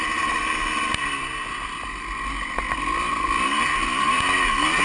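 Honda CR250 two-stroke dirt bike engine revving up and down as the bike is ridden, its pitch rising and falling several times, with wind rushing over the microphone. A single sharp knock about a second in.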